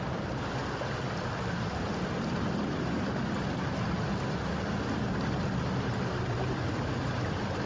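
Stream water flowing steadily, an even, low rushing.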